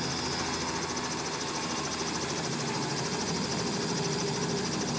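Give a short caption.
Robinson R66 turbine helicopter running on the ground with its rotor turning, a steady whine.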